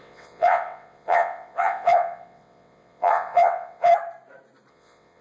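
A small puppy barking during rough play: seven short, high, sharp barks in two quick runs, four and then three.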